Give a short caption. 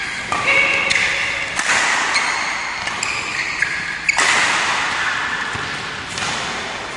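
Badminton rally in a large hall.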